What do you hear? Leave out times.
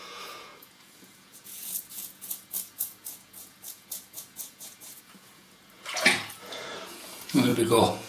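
Rockwell 6S safety razor with a Wilkinson Sword blade on its mildest plate, scraping through three days' stubble in runs of short, quick strokes that give a dry scratching.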